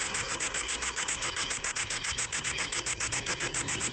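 Ghost box sweep from the GhostTube app: rapid, evenly spaced pulses of hissing static, about eight a second.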